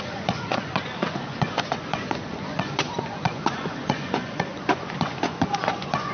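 A boy juggling a football, the ball struck again and again by his feet in a quick, uneven run of sharp thuds, about three a second.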